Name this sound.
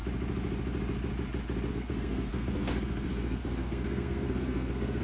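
motorcycle engine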